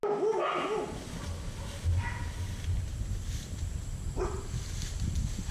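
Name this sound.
animal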